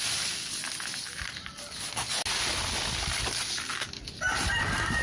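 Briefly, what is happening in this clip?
Hands scooping and working loose potting soil of humus and manure in a plastic basin, a continuous gritty rustling and scraping.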